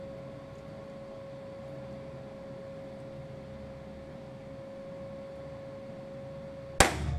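Steady background hum, then a single sharp gunshot near the end with a short ring after it, from a Weihrauch HW5 T .22 revolver being fired with Fiocchi ammunition.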